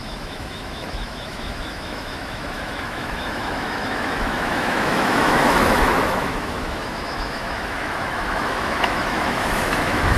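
Cars driving past close by on a narrow street, their engine and tyre noise swelling and fading: loudest about halfway through and again near the end.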